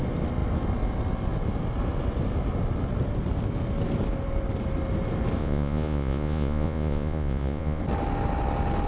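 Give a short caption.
KTM Duke 390 single-cylinder engine running at a steady cruising speed over a constant rush of noise.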